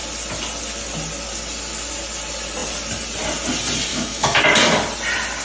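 Kitchen tap running into a stainless-steel sink, a steady hiss of water, with a single sharp knock about four and a half seconds in.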